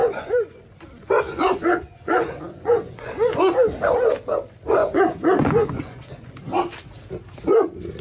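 Dogs barking repeatedly in quick runs of short barks, with a brief pause about half a second in.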